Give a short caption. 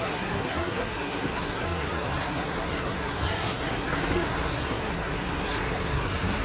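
Twin rear-mounted jet engines of a regional jet on final approach and landing flare, giving a steady rumble.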